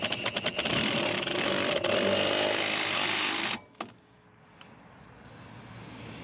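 Power wrench with an 18 mm socket tightening a brake caliper bracket bolt: about a second of rapid clicking, then a steady mechanical rattle that stops abruptly about three and a half seconds in, followed by one light click.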